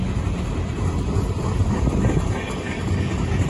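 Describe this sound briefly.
Empty coal hopper cars of a freight train rolling past on the rails: a steady low rumble of wheels and car bodies, with a few faint clicks.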